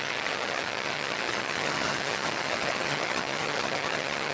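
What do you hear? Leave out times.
Steady rushing of a tall waterfall dropping down a cliff face.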